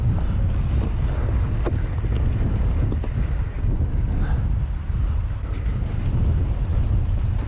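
Wind buffeting an action camera's microphone during a hardtail mountain bike descent, over a steady low rumble of tyres on rough dirt, with scattered sharp clicks and clacks from the bike jolting over bumps.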